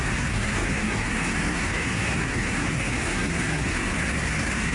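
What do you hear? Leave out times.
Waterfall and stream water rushing in a steady noise.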